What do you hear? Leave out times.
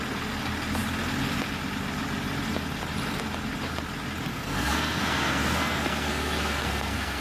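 Heavy diesel trucks and a bus crawling over a wet, potholed road.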